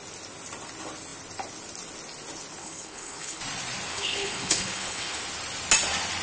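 Sliced ridge gourd being tipped into a stainless steel kadai of onions frying in hot oil: a steady sizzle, with two sharp clinks of the steel ladle against the pan near the end.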